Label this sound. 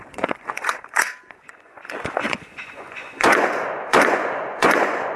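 carbine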